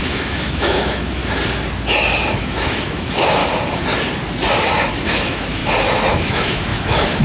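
A person breathing hard and fast, panting in and out, out of breath from climbing a steep mountain slope.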